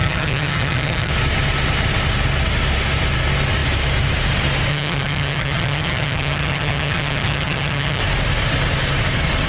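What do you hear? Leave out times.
Helicopter in cruise flight, heard from inside the cabin: a loud, steady drone of rotor and turbine engine with a constant low hum, unchanging throughout.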